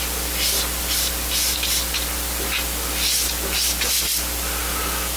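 Bristle brush loaded with oil paint stroking across paper: a series of short, faint, scratchy swishes, about ten strokes in quick succession.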